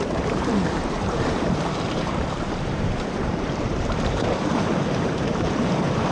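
Sea surf washing and surging over shoreline rocks, a steady rush of water, with a brief click about four seconds in.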